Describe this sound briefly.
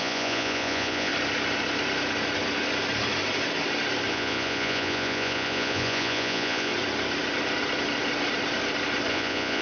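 Toyota 2AZ-FE four-cylinder engine idling steadily with a smooth, even hum, its balancer shaft freshly replaced. It runs with a normal engine sound, free of the rough noise from the oil pan area that a failing balancer shaft gives.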